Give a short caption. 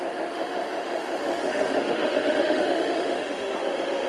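Radio-controlled scale-model construction machines, an excavator and a MAN TGA 6x6 dump truck, running with a steady mechanical hum of several tones.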